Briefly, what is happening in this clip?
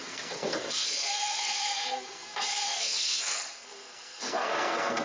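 Deckel Maho DMC 60 U machining centre running through a demonstration.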